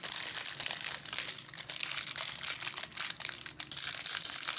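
Clear plastic snack bags crinkling and crackling continuously as hands handle them and lift them out of a cardboard box.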